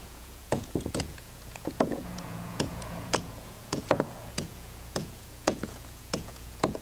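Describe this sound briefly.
Small hammer striking an MRX automatic knife used as an ice pick, driving it into a block of ice and chipping it apart. A long, irregular series of sharp knocks and taps, some louder than others.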